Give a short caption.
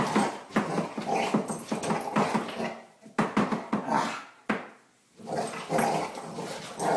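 Bernese Mountain Dog growling and barking in play as it attacks a broom, in a string of short bouts with brief pauses between them.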